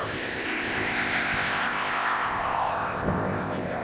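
A passing vehicle: a rushing noise swells to a peak about two seconds in and fades away again.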